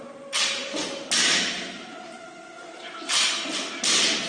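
Loaded barbell with bumper plates clanking as it is lifted, with the lifter's feet landing on rubber gym flooring during repeated reps: four sharp impacts in two pairs, the loudest about a second in.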